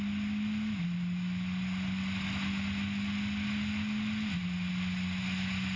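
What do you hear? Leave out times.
Race car engine heard onboard at speed on a circuit, with road and wind noise.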